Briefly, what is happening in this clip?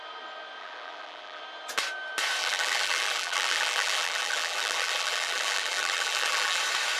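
A few clicks and knocks.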